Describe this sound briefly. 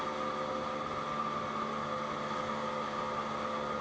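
Outboard motor of a small open fishing boat running at a steady speed.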